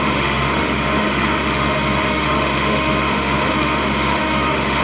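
Diesel engine of a heavy machine (backhoe, tractor or excavator) running steadily at an even speed.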